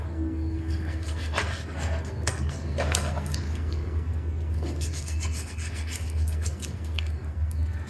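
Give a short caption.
Kitchen knife scoring deep cuts into a raw chicken leg quarter on a bamboo cutting board, the blade rasping through skin and meat and scraping the board in short, irregular strokes. A steady low hum runs underneath.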